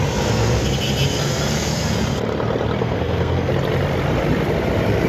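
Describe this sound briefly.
Motorcycle engine running while riding along a city road, with a steady rush of wind noise on the microphone.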